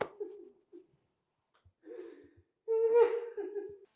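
A person crying in distress: sharp catching sobs at the start, then two drawn-out wailing cries, the second the loudest.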